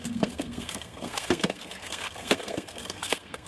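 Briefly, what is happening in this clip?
Armoured sword sparring: rattan practice swords hitting wooden shields and steel helmets in a quick, irregular series of sharp knocks and clacks, with armour rattling between blows.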